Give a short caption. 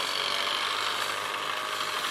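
CHAMP YTO454 farm tractor's diesel engine idling steadily with a rasping rattle, with a few light clicks.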